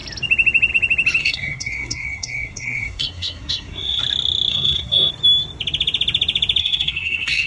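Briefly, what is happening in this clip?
Domestic canary singing.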